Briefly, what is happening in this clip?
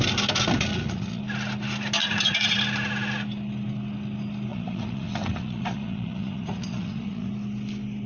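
Royal Vendors RVCC 550-6 bottle vending machine humming steadily.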